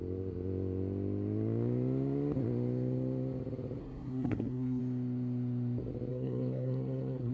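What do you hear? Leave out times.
Motorcycle engine heard from the rider's position on a downhill run.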